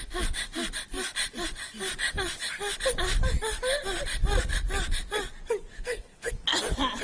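A voice panting and gasping in quick short breathy cries, about three a second, each rising and falling in pitch, over many sharp clicks.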